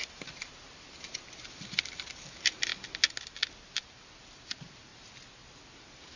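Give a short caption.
Gerbils gnawing cardboard with their teeth.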